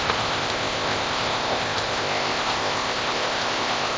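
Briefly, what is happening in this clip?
Shallow rocky stream running steadily: an even rush of water over stones.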